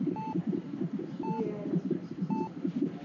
cue1-hospital
heart, hospital